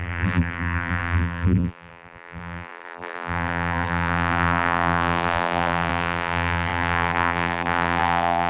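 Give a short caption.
Road traffic.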